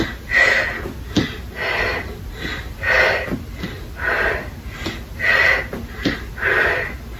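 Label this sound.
breathing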